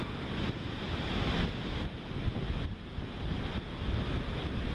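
Wind buffeting the microphone in a loud, gusting rumble, over the steady wash of Pacific Ocean surf breaking on a sandy beach.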